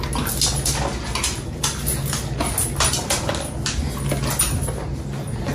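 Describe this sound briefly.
Small dog moving about on a hard vinyl floor: irregular light clicks and ticks, its nails on the floor and its snuffling, over a steady low hum.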